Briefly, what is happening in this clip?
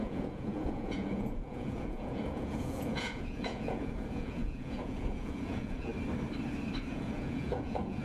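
Kita-Osaka Kyuko 9000 series subway train running through a tunnel, heard from inside the front car behind the driver's cab: a steady rumble of wheels and running gear under loud air-conditioning noise, with scattered clicks over the rail joints.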